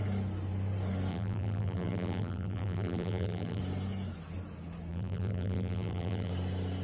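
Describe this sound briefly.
Heavy diesel truck engine pulling up through the gears, heard from inside the cab.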